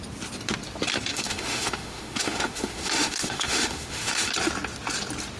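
Plastic snack pouch crinkling and rustling in short, scattered crackles as it is handled and reached into.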